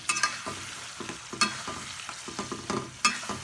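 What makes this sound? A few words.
frying pan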